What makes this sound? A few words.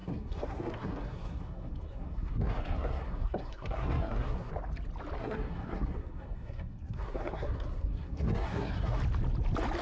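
canoe paddle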